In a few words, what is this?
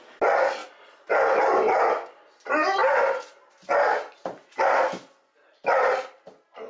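dog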